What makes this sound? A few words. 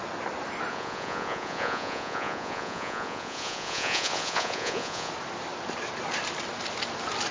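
leaves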